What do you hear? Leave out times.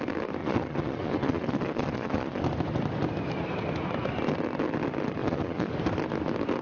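Fireworks display: aerial shells bursting in a dense, unbroken barrage of bangs and crackle.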